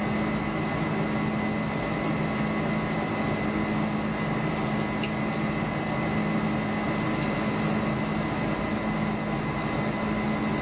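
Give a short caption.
Steady cabin drone of a Boeing 747-400's turbofan engines during the climb out after takeoff, heard from inside the cabin over the wing: an even rushing noise with a low hum and a thin whine, each held at a fixed pitch.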